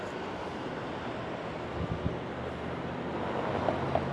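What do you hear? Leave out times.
Street traffic: a steady wash of passing-car noise.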